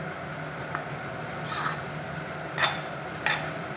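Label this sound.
spatula stirring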